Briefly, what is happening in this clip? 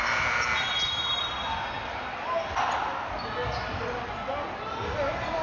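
Gym crowd voices and a basketball bouncing on the court.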